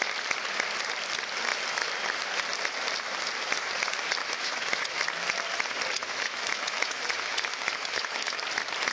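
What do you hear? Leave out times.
A concert audience applauding steadily throughout.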